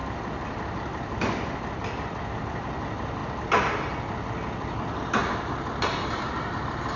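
Truck engine running steadily while a boom truck crane lowers a trailer-mounted CompAir air compressor, with five short knocks as the hoisted compressor is set down, the loudest about three and a half seconds in.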